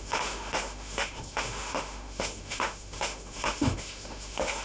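Crab-stick salad with mayonnaise being mixed in a bowl: soft, wet squelching strokes repeating about two or three times a second.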